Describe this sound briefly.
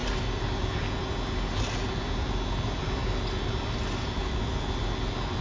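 Melted butter simmering and sizzling steadily in a stainless steel skillet, with a faint steady high tone underneath. A silicone spatula scrapes lightly across the pan a few times.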